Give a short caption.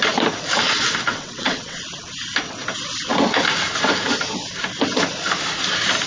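Sewer inspection camera's push cable being fed into the line by hand: irregular clicks and rubbing over a steady hiss.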